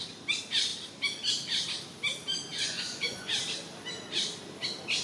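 A rapid series of short, high-pitched chirping calls, about two to three a second, several of them sliding down in pitch.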